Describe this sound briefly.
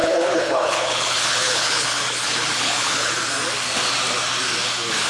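Electric RC buggies with 17.5-turn brushless motors racing on an indoor dirt track: a steady hiss of motors and tyres.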